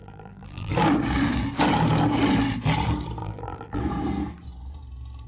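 Lion roaring: one long, loud roar begins about half a second in and lasts about two seconds, and a shorter roar follows about three and a half seconds in. A low rumble sits between and around the roars.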